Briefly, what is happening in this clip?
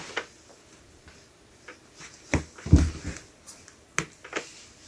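Cats moving about in a cushioned cat bed: faint scattered clicks, taps and rustles.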